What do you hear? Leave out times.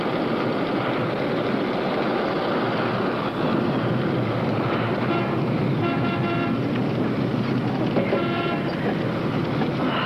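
A car engine and tyre noise run steadily at speed.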